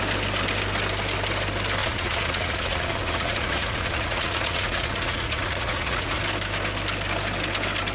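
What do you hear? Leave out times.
Steyr 768 tractor's diesel engine running steadily as it pulls a sugar beet inter-row hoeing cultivator with a fertiliser unit, under a dense, constant clatter and rattle from the moving implement.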